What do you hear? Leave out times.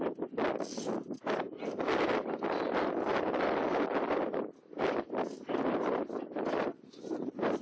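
Wind buffeting the phone's microphone in loud, uneven gusts that briefly drop away a few times.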